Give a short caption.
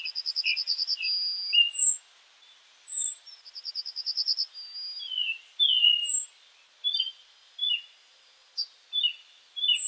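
Birds singing.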